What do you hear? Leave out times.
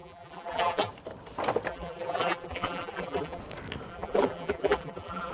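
Irregular plastic clicks and knocks of a headlight wiring connector being unplugged and the loose Audi A6 C7 headlight unit being worked free.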